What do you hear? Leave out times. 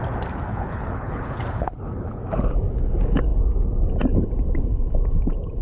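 Water sloshing near the surface.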